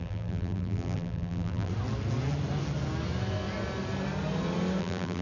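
Several old saloon race cars launching from the start of a heat, their engines revving hard and climbing in pitch through repeated rises as they pull away together.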